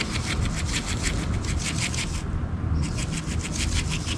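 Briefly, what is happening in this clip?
Shaker bottle of dry chicken rub shaken rapidly over a raw chicken.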